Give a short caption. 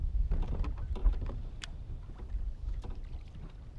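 Water lapping against a fishing boat's hull, with wind rumbling on the microphone.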